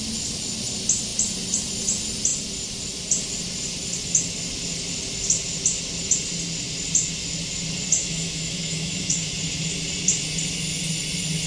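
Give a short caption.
Outdoor ambience.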